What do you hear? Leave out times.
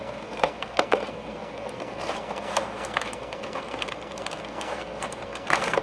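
Cardboard box and plastic packaging of a Funko Pop figure being opened and handled.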